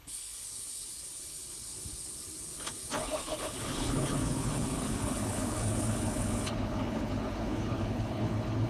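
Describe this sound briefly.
Fendt 724 tractor started from inside its cab.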